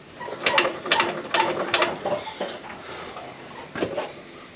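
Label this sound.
vehicle suspension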